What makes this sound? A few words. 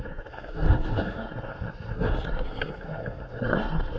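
paddle strokes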